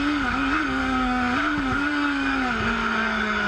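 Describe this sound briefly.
Formula Challenge single-seater race car's engine, heard from on board at racing speed: the revs climb and drop again and again as it accelerates, shifts gear and slows for the tight chicanes. A steady high whine runs underneath.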